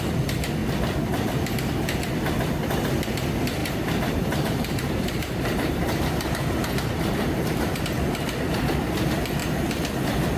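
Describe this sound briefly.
R68 subway train running on the track, its wheels clacking steadily over rail joints.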